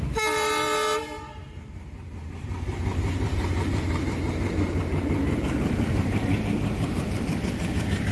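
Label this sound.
train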